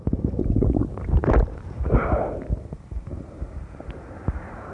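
Irregular low rumbling and crackling on the phone's microphone, of the kind that wind buffeting or handling makes, with a sharper knock about one and a half seconds in.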